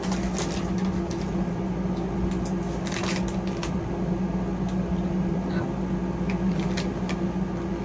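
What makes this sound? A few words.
snack wrapper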